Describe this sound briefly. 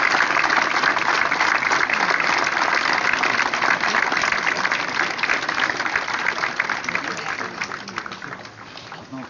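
Audience applauding. The clapping starts at once, holds steady.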